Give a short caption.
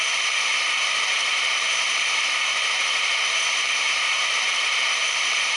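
DCC sound decoder in a model GWR 'City' class steam locomotive playing steam effects.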